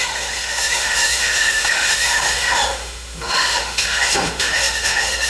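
A spoon stirring and scraping flour into melted butter against the bottom of a stainless steel pot, working up a roux for a white sauce. The stirring pauses briefly about halfway.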